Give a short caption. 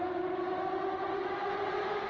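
Superbike engine and exhaust at high revs approaching through a road tunnel, its note climbing slowly.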